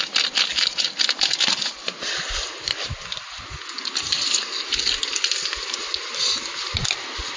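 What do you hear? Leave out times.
Plastic packaging crinkling and tearing as it is opened by gloved hands, a dense run of small crackles that keeps going with short pauses.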